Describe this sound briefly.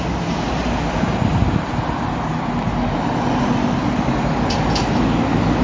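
Road traffic on a multi-lane road: a steady wash of tyre and engine noise.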